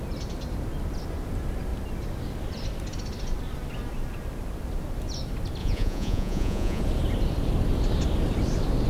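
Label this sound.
birds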